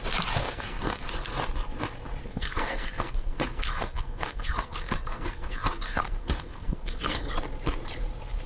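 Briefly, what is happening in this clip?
Close-up crunching of crumbly frozen ice, bitten and chewed, mixed with a metal spoon scraping and scooping the ice in a plastic tub. The crackles come thick and irregular throughout.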